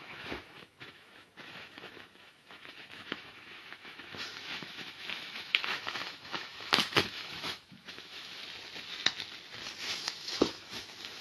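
Plastic bubble wrap crinkling and rustling as hands handle and unwrap it, with scattered sharp snaps, several of them loud in the second half.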